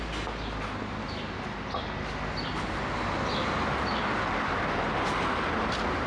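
Steady street traffic noise, with short high chirps repeating about every half second to second and a couple of light clicks.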